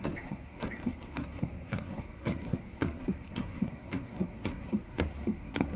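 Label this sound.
CPR manikin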